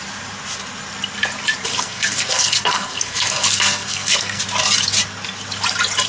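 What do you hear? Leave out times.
Wooden spatula stirring moong dal and water in a pressure cooker. Irregular sloshing.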